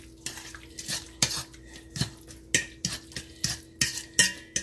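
A metal utensil stirring a thick chicken-and-cheese filling in a stainless steel mixing bowl, knocking and scraping against the bowl in an irregular run of clinks, several a second, some ringing briefly.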